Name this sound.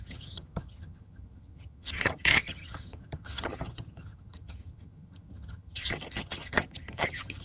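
paper pages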